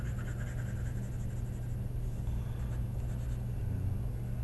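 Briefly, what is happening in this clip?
Graphite pencil scratching and rubbing across paper while shading, over a steady low electrical hum that is the loudest thing throughout.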